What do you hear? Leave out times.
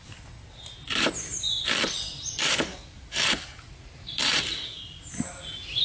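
Knife chopping vegetables.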